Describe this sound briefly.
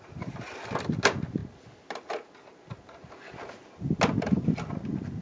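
Plastic-framed mesh air filters being handled and slid back into a Daikin Stylish wall-mounted air-to-air heat pump unit: scattered plastic clicks and knocks.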